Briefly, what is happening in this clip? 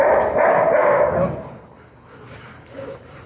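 A dog barking.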